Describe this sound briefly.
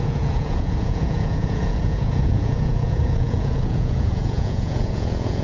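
Honda Super Cub's small four-stroke single-cylinder engine running steadily on the move, a dense low rumble whose note shifts a little now and then.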